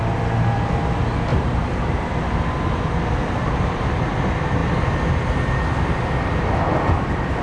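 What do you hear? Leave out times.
Tokyu 5050 series electric train running at speed, heard from inside the passenger car: a steady rumble of wheels on rail with a faint whine from the drive, and occasional clicks over rail joints.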